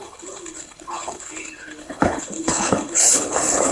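Handling noise: a sharp tap about halfway through, then a few light clicks and a brief rustle as a hand reaches in among small plastic toy figures on a table.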